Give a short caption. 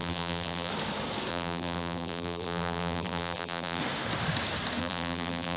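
Model railway train running along the layout's track: a steady rattle of wheels on the rails with scattered sharp clicks.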